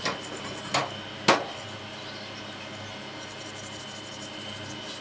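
Three sharp knocks in quick succession, the third loudest, over a steady background hum.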